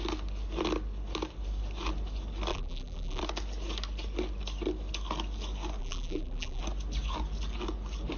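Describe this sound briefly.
Close-up crunching and chewing of frost-covered coloured ice chunks.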